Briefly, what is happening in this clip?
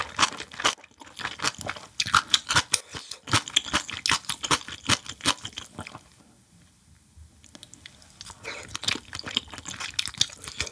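Close-miked chewing and crunching of kimchi and whelk meat.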